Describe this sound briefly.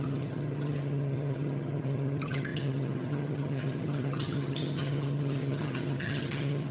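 Shower water running and spattering on skin and the shower floor, with irregular drips and splashes and a steady low hum underneath.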